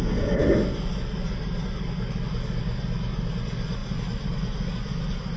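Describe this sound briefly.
A 2015 Dodge Charger R/T's 5.7-litre Hemi V8 idling, a steady low rumble.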